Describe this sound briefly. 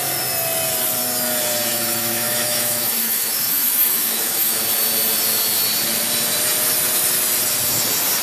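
Table saw running and cutting plywood sheets: a steady motor hum under the hiss of the blade going through the wood.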